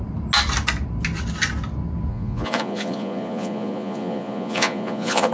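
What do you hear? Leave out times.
Old plastic smoke detector heads and bases clicking and clacking as they are handled, set down and stacked on a table.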